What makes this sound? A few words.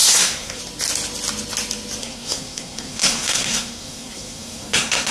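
paper sachet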